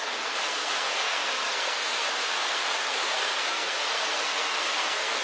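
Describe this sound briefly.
Steady rush of a small river running over rocks and riffles, an even hiss without breaks.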